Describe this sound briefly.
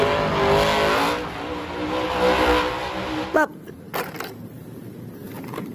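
Monster truck engine revving hard, its pitch sweeping up several times over loud noise.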